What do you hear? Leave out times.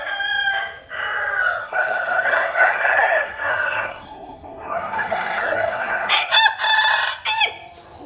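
Several roosters crowing one after another.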